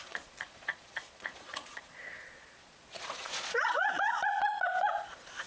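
Light taps and scrapes from a cardboard shoebox being handled with a cat moving inside it, in quick irregular clicks. About three and a half seconds in, a person breaks into high-pitched, rapid bursts of laughter.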